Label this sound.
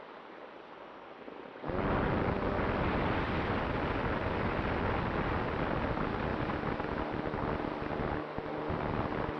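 RC glider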